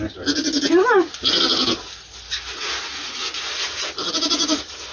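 Nigerian Dwarf goats bleating softly around a newborn kid: a few short bleats in the first two seconds, one rising in pitch about a second in, and another near the end.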